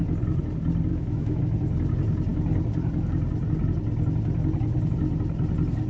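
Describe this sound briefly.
Motorboat engine running steadily: a loud, even low drone with a few held tones that does not change in pitch.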